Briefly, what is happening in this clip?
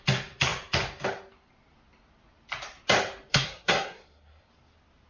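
Typing on a laptop keyboard.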